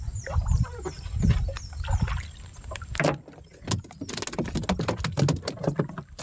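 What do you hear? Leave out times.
Water slapping and thumping against a small wooden canoe's hull.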